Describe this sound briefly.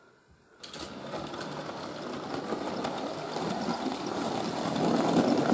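Model railway locomotive and its goods wagons running past close by: a steady motor hum with a dense clatter of wheels on the track.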